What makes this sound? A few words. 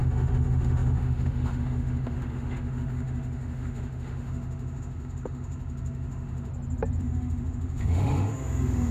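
pickup truck engine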